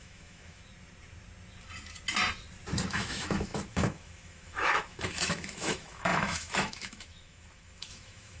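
Hands handling the opened inverter's metal chassis, wiring and small parts: a run of clatters, clicks and scrapes starting about two seconds in and stopping about seven seconds in.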